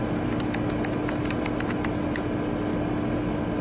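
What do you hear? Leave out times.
A steady mechanical hum.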